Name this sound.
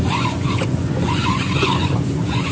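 boat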